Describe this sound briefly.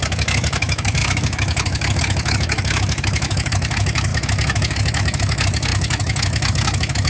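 Chrysler 318 V8 with homemade headers on a cold start.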